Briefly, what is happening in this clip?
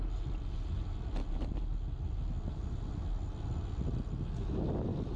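Wind buffeting the microphone of a camera on a moving bicycle, a steady low rumble.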